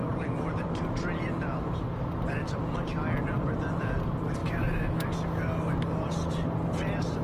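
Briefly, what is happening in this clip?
Steady engine and tyre drone inside a car cabin while driving at road speed, with a constant low hum.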